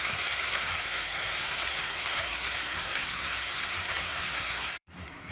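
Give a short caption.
Chopped onions, green chillies and crushed ginger-garlic sizzling steadily in hot oil in a non-stick kadai on an induction stove while being stirred with a wooden spatula, with a low hum underneath.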